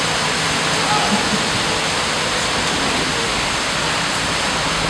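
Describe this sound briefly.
Mallard ducks quacking now and then over a steady outdoor background noise.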